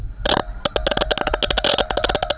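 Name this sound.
camera on casing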